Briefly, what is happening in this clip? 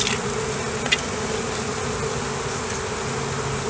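Honey bees buzzing steadily around an open hive and a frame covered in bees. A few short knocks and clicks come through.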